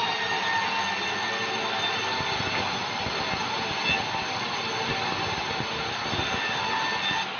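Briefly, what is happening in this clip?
Large sawmill band saw running as it rips a red meranti beam, a steady mechanical whine and rush.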